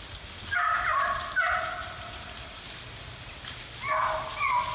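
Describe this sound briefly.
Hunting dogs barking on a running chase.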